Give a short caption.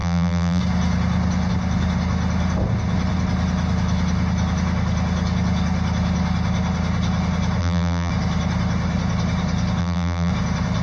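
Gasoline V8 (International MV-404) of a 1976 International Loadstar 1700 grain truck, running steadily while its hydraulic hoist tilts the dump bed.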